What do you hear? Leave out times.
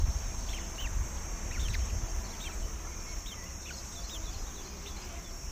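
Small birds chirping: many short, quick, falling chirps scattered throughout, over a steady high hiss and a low wind rumble.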